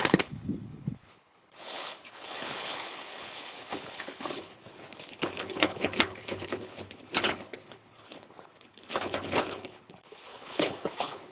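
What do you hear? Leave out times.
Clattering and rattling of a steel-framed portable cement mixer being uncovered and wheeled over gravel, with footsteps and the rustle of a plastic sheet. The knocks come in two spells, with a stretch of rough scraping and rustling between them.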